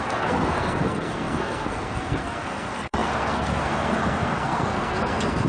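Outdoor street ambience: wind buffeting the microphone over a steady rumble of traffic. There is a momentary dropout about halfway.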